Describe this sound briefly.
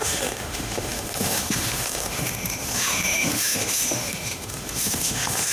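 Steel tool parts being handled: irregular metal clinks, knocks and scrapes.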